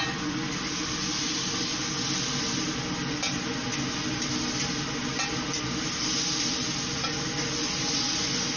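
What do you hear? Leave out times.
Steaks sizzling on a gas chargrill, a steady hiss.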